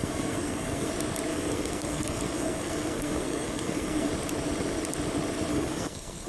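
Campfire burning up around a lidded metal pot: a steady low rushing with sharp crackles from the burning wood. The rushing drops away near the end, leaving fainter crackling.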